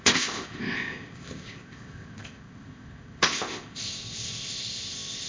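Pneumatic nail gun firing twice, about three seconds apart, each a sharp crack with a short puff of exhaust air. A steady hiss of escaping air starts about four seconds in.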